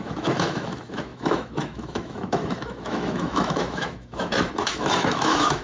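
Irregular crackling and clicking of a clear plastic clamshell food container being handled and worked loose inside a cardboard box.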